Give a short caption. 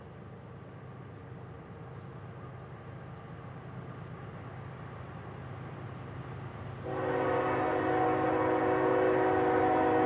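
An approaching Norfolk Southern GE ES44AC diesel locomotive, its GEVO V12 rumbling louder as it nears.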